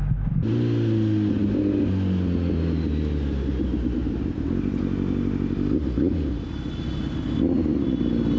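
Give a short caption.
Kawasaki Z900's inline-four engine through an aftermarket exhaust, its revs rising and falling in long sweeps as the throttle is worked.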